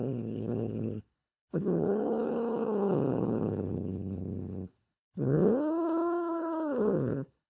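Cattle mooing: three long, deep moos, each rising and then falling in pitch. The first runs on from before and ends about a second in, and the others follow after short breaks.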